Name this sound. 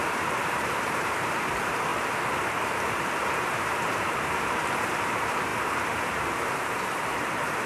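rain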